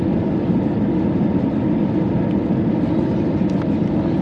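Steady rushing noise of the jet engines and airflow heard inside the cabin of an Airbus A319 on its landing approach, heaviest in the low range and unchanging throughout.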